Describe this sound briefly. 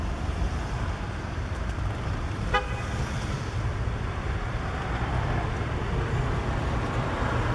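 Honda D14A2 1.4-litre four-cylinder engine of a 1996 Civic running steadily in the open engine bay.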